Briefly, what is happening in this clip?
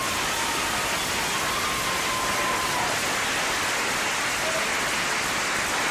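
Large audience applauding, a steady dense clapping.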